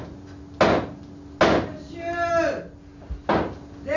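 Heavy wooden knocks, evenly spaced about one a second and ringing out after each blow: three in the first two seconds and another about three and a half seconds in. A brief voice sound falls between them.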